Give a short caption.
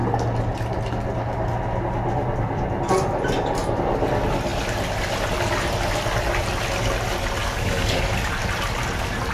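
Armitage Shanks Melrose wall-hung toilet flushing, its concealed flush valve running water steadily into the bowl, held on longer by keeping the flush handle down.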